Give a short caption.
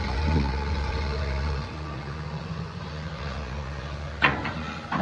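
Crawler excavator's diesel engine running steadily, with a faint steady whine over it, as the bucket digs into and lifts heaps of dead vegetation.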